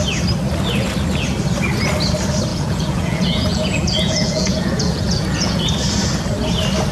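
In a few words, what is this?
birds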